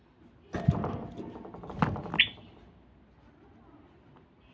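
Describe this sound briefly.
Common bulbul moving about in a wire cage: knocks and rattles as it hops and flies against the wire.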